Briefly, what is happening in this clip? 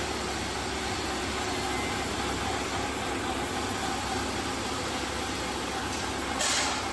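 All-servo flexographic label printing press running: a steady mechanical hum with a few short, sharp clicks.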